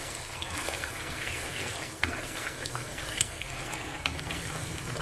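Wooden spoon stirring chicken pieces in cream and ghee in a metal pot: wet squelching, with scattered light taps of the spoon against the pot.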